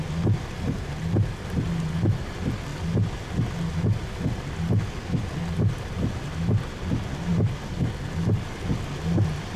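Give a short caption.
Heavy rain falling steadily.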